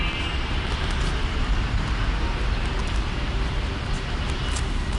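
Outdoor background noise: a steady low rumble with faint scattered clicks.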